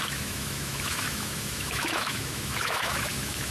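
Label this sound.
water waves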